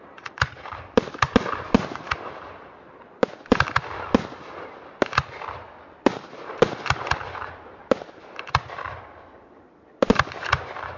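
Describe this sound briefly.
Aerial firework shells bursting in a professional display.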